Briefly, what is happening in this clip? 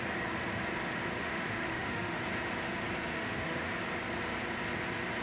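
A steady mechanical hum, like an engine idling, carrying several steady tones.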